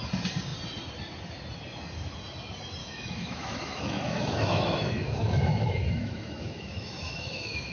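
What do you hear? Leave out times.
Intermodal freight train rolling past.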